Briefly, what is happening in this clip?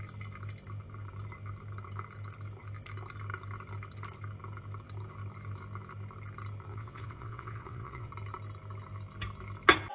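Hot water poured in a thin stream onto coffee grounds in a pour-over cone dripper, a steady trickle as the slurry fills.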